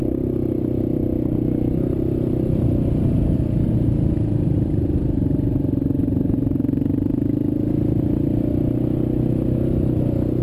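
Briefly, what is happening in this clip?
Motorcycle engine running while riding along a dirt track, its pitch wandering up and down as the throttle changes.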